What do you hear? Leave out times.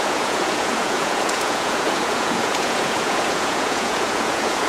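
Small rocky river running over stones: a steady, even rush of flowing water.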